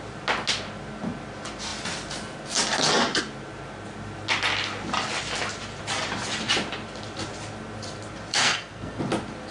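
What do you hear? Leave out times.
Irregular sharp clicks, snaps and scrapes from a hand tool working fasteners loose from the top of a cardboard shipping box, a dozen or so short bursts spread unevenly.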